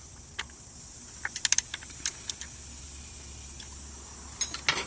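3/8-inch drive ratchet with a 6 mm Allen socket clicking in short runs as the scooter's final-drive drain bolt is tightened back in. There is a quick run of clicks about one and a half seconds in and another near the end.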